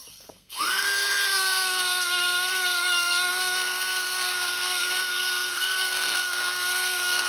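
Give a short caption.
Small handheld rotary tool with a spherical burr grinding into pine knot wood: a steady high-pitched motor whine.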